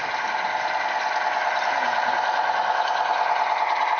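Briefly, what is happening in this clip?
16mm-scale garden railway locomotive hauling a train of log wagons past at close range: a steady buzzing whine that grows louder as the train nears.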